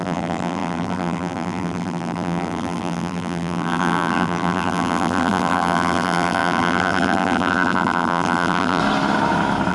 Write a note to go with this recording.
"en ces lieux qui évoquent la vie protégée, loin du bruit et la fureur du monde moderne", voici donc ce qu'on entend (et ce qu'on voit) du Chemin Lisière de la forêt. Je teste l'appareil photo Sony DSC-HX60V en quête de trouver une "caméscope de dépannage" (je rêve de mieux mais c'est cher et lourd). Ce qu'on peut faire est cadrer, zoomer, faire des traveling plus ou moins et éviter de trop bouger. Le son est très bien rendu, l'image est exploitable mais il faut se contenter d'un réglage unique (pas de correction d'exposition ou de réglage personnel, faible dynamique pour les nuages). À la fin une séquence tournée au smartphone (galaxy s8), c'est différent mais pas meilleur et même décevant (surtout le son!!!) (pourtant le smartphone exploite un débit vidéo beaucoup plus lourd et une qualité de couleur meilleure pour les plantes vu de près). Pour montrer des aspects sonores et visuels de CILAOS, le petit appareil photo convient bien mieux.